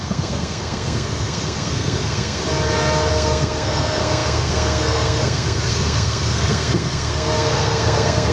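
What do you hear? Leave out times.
Passenger train running at speed, heard from an open coach door: wheels clattering over rail joints and points, settling into a steadier rolling noise.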